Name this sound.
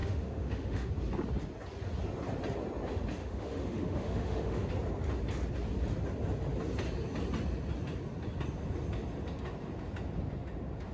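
subway train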